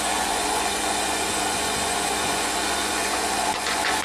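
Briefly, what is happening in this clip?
Warco lathe spindle turning a 12 mm milling cutter at 376 rpm as it cuts a slot in metal held on a vertical slide: a steady cutting noise.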